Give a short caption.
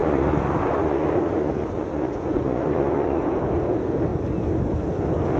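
Steady engine and tyre noise of a vehicle driving along a road.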